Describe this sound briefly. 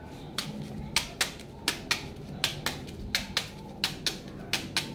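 Kitchen knife cutting a white onion.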